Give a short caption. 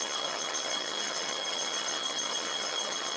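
Metal lathe running under power feed while a boring bar takes a light cut inside a workpiece's bore, opening the hole toward size: a steady machine hiss with a continuous high-pitched whine of several tones.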